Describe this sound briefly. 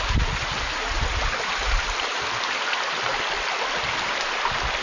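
Mountain stream rushing steadily over stones.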